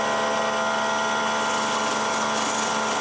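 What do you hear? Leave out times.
Electric power tool motor running at steady speed with a constant whine, spinning a small bolt against cloth to polish the rust off.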